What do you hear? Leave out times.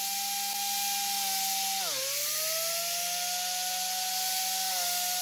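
Pneumatic disc sander running with a steady whine over an air hiss as it grinds down motorcycle seat foam.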